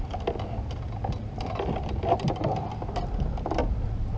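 Scattered light clicks and taps, irregular and several a second, over a low steady rumble.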